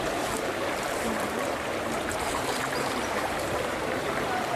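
Steady rushing of shallow thermal spring water running over travertine terraces, mixed with wind on the microphone.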